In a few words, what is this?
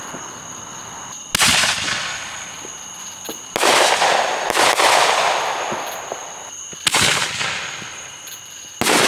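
fireworks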